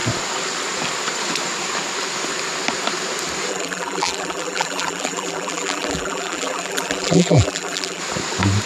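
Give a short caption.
Steady high-pitched drone of forest insects.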